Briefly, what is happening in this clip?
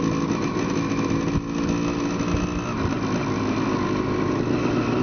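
Dirt bike engine running under way on a trail ride, heard close from the handlebars. It runs steadily.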